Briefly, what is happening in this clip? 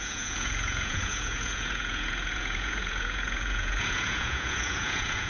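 Go-kart engine running steadily at speed, heard onboard.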